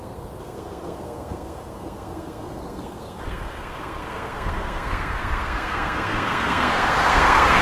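A car driving, its engine and road noise rising steadily in level from about three seconds in.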